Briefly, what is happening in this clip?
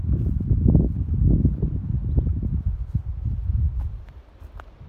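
Wind buffeting a phone microphone in uneven low gusts, with footsteps along a dirt path.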